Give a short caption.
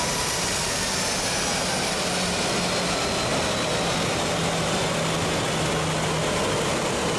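A Boeing 737-800's two CFM56-7B turbofan engines running at taxi power as the airliner taxis past, giving a steady jet noise.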